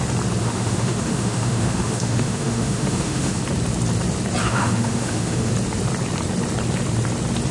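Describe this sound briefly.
Unnakkaya, stuffed plantain dumplings, deep-frying in hot oil: a steady bubbling sizzle over a low hum.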